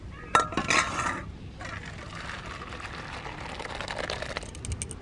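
A sharp metal clink about half a second in, then thick cooked urad dal pouring from a metal pot into a steel bowl as a steady wet rush lasting a few seconds, with a few light clinks near the end.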